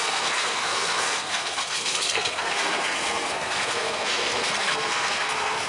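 Big Thunder Mountain Railroad mine-train roller coaster running along its track, heard from inside a car: a loud, steady clatter and rumble of the cars on the rails.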